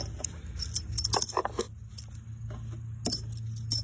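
Large metal game washers clinking together in a hand as they are gathered at the board: a few scattered sharp clinks, a cluster of them about one and a half seconds in and two more near the end, over a faint steady low hum.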